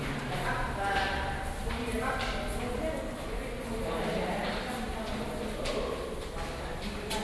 Houli Station, 台中市后里區 - To the station platform
To the station platform direction, Footsteps, underground tunnel
22 January 2017, 11:13